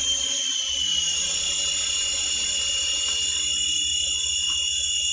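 Toy RC helicopter's small electric rotor motors running under remote control, a steady high-pitched whine that dips slightly in pitch about half a second in.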